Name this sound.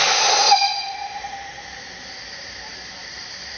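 steam locomotive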